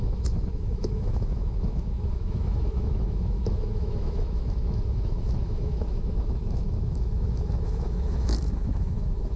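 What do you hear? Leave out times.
Steady heavy wind rumble buffeting an action camera's microphone on a road bike riding at about 25 mph, with a few short sharp clicks scattered through it.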